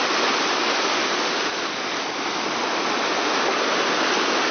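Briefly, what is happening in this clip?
Steady rushing water, an even noise with no pitch or rhythm that runs on without a break.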